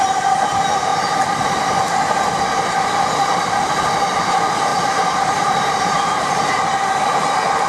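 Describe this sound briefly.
A Class 66 diesel locomotive's two-stroke EMD V12 engine hums, growing louder as it approaches and passes.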